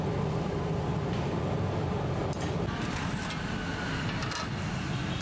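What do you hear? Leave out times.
Steady low rumble of street background noise.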